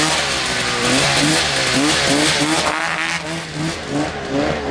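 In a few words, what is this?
snowmobile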